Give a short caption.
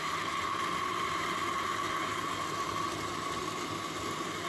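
Electric countertop blender running on a jar of liquid.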